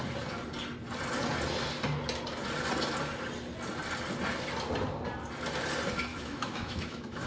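Home cable gym machine worked through arm reps: the cable running over its pulleys and the handle moving make a continuous rushing whir that rises and falls with each pull.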